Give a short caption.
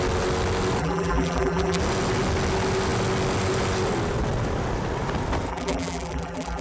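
Modified Honda GX200 single-cylinder engine on a go-kart with a torque-converter drive, heard from onboard while running at speed. Its pitch climbs slowly.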